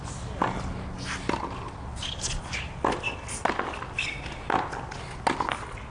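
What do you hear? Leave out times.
Tennis rally on a hard court.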